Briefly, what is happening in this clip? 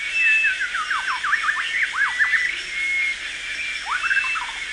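Tropical rainforest ambience.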